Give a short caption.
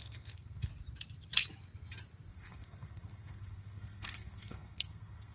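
Rebar being tied with wire ties and a tie-wire twister: scattered small metallic clicks, ticks and scrapes of wire against steel bar.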